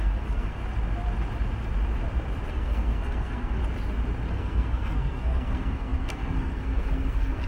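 Open-air outdoor ambience: a steady low rumble with a faint hiss above it and a few faint scattered ticks.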